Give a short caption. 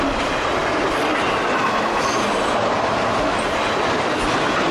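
Freight cars of a passing freight train rolling by close at hand: a steady, loud rumble and clatter of steel wheels on the rails.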